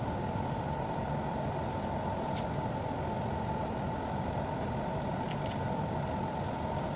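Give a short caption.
Steady mechanical drone of a ship's machinery heard on board: an even low hum with a constant high whine over it, unchanging throughout, with a few faint ticks.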